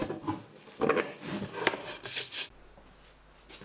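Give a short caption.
Steel bolts and washers clinking and rattling as they are handled and fitted through a plywood drill press table into the slotted cast bed of a pillar drill, in a string of separate bursts.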